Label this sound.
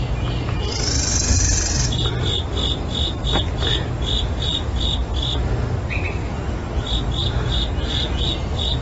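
chirping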